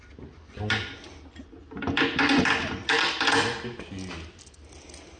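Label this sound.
bolts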